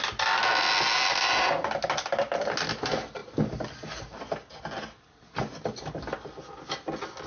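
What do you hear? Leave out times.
Hard plastic parts of a Play-Doh Burger Builder toy extruder clicking, knocking and scraping as they are handled and the press lever is worked.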